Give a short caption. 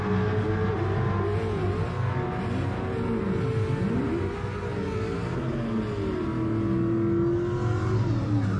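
Coyote Stock Fox-body Mustang's 5.0-litre Coyote V8 idling at the drag-strip starting line.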